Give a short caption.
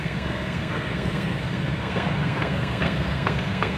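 Kobelco long-reach excavator's diesel engine running steadily at work, a low rumble, with a few short sharp knocks scattered through it.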